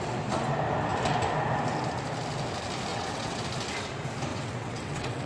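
Fully automatic single-wire chain link fence machine running and weaving wire mesh: a steady mechanical clatter, with a few sharp metallic clanks.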